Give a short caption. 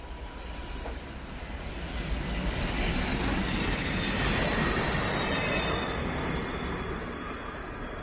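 An SBB Re 450 locomotive pulls a double-deck S-Bahn train away through snow.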